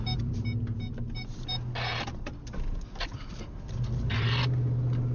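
Pickup truck engine running as the truck drives slowly on a dirt road, heard from inside the cab, with a beeping warning chime about two and a half times a second that stops about one and a half seconds in. The engine note rises in the last couple of seconds as the truck speeds up.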